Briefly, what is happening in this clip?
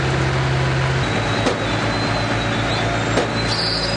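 Loud, steady engine noise over a constant hiss.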